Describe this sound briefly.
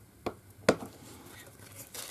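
Light clicks and taps of a clear acrylic stamp block pressed onto a plastic-cased ink pad.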